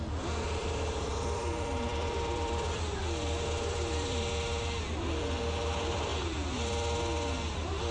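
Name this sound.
car engine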